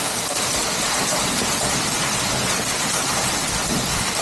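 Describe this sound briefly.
Heavy rain pouring steadily, a dense even hiss with many individual drops ticking through it.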